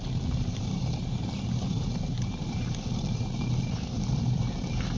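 Hand quern of two round stones turned by its wooden handle, the upper stone grinding wheat against the lower: a steady low grinding rumble.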